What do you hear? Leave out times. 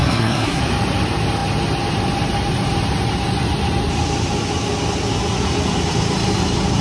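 Fuel dispenser pumping diesel into a vehicle's tank: a steady mechanical hum over a low rumble.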